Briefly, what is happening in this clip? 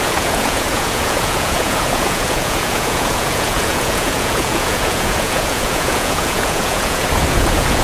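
Steady rushing noise, even and hiss-like.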